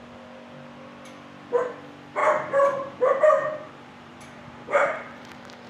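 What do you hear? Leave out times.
A dog barking in a shelter kennel: short barks, singly and in quick runs of two or three.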